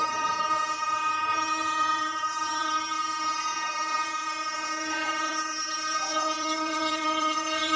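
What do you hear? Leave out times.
The Tejas Express locomotive's horn is held in one long, unbroken blast at a steady pitch as the train approaches.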